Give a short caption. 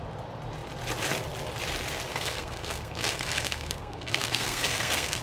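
Clear plastic bag around a folded muslin backdrop crinkling as it is handled, in uneven bursts.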